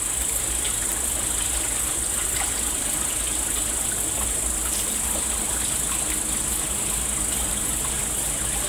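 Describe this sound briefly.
Steady chorus of night insects, a constant high trill, over a low steady rumble, with faint scattered crackles from a small wood fire.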